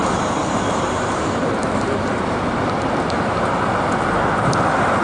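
Steady low rumble of outdoor town-street noise, with traffic going by.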